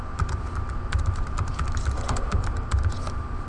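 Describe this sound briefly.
Computer keyboard typing in short, irregular bursts of keystrokes, over a steady faint background hum.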